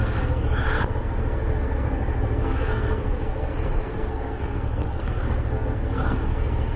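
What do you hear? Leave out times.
Suzuki V-Strom 650 XT's V-twin engine running steadily at low speed through tight slow-speed turns.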